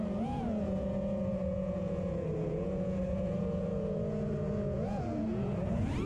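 FPV quadcopter's motors and propellers whining steadily, the pitch swooping up and back about half a second in and again around five seconds. Near the end the pitch shoots up, then the throttle is cut briefly before the motors spool up again.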